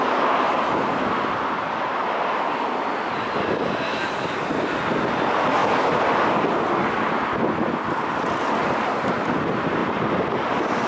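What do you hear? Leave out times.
Road traffic: several motor vehicles pass one after another, each swelling up and fading.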